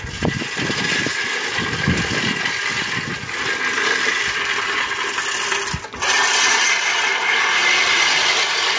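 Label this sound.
reel mower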